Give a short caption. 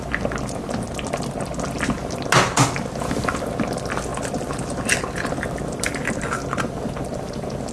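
Soft-tofu stew (sundubu-jjigae) simmering in an earthenware pot, a steady bubbling, broken by a few sharp knocks.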